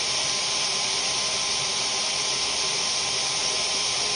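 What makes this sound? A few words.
vacuum cleaner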